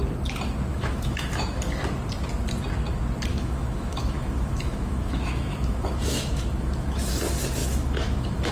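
Close-miked eating: chewing, with short clicks of chopsticks against ceramic bowls and plates, and a slurp of rice noodles near the end.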